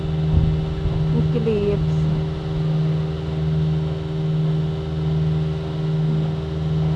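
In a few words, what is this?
hum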